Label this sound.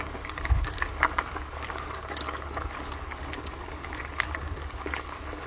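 footsteps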